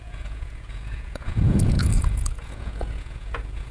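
Cooking oil poured into an empty aluminium kadai, with a short rustling bump about one and a half seconds in over a low steady hum.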